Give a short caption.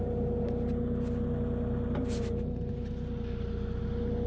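Palfinger truck-mounted forklift's engine running as it carries a bundle of lumber.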